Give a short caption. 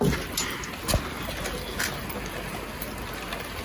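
A metal door being handled: a few short clicks and knocks.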